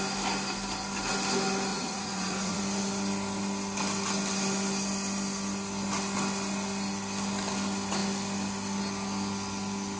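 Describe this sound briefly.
Electric pulveriser (spice grinding mill) running steadily with a constant hum while cinnamon bark is fed into it and ground, a rough grinding noise laid over the hum.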